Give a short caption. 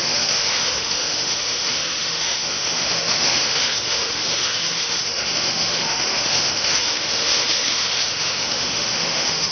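Petrol stump grinder running steadily under load, its cutting wheel grinding into a tree stump: a constant engine drone under a loud, rough grinding noise.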